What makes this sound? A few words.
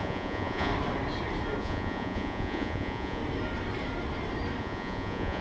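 racquetball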